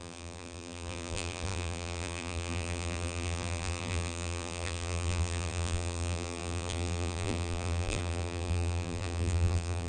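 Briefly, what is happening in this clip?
Wood fire crackling in a steel fire pit.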